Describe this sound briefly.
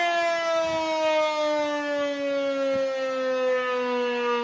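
SAD 4 kW fire-station alarm siren sounding the call-out for the volunteer fire brigade.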